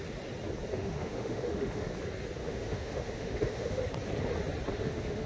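Heavy typhoon surf breaking on a sandy beach in a steady wash of noise, with wind rumbling on the microphone.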